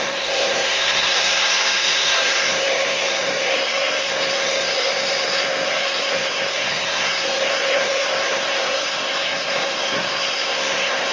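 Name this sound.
hair dryer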